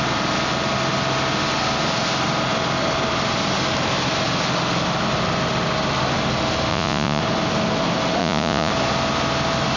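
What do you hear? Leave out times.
Fishing boat's engine running steadily under way through rough sea, a constant drone with a steady whine over it.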